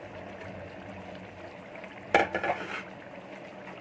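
Crushed fried onions being shaken off a paper sheet and sprinkled by hand into a pot of simmering beef qorma, with a short burst of sharp clicks and knocks against the pot about two seconds in. A steady low hum runs beneath.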